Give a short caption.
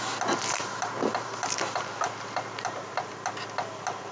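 Car slowing to a stop, its road noise dying away.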